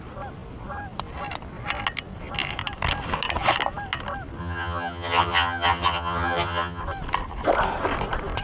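A string of short rising-and-falling calls from waterfowl, repeating throughout. Over them are sharp clicks and knocks from a fishing reel and gear being handled close by, louder than the calls.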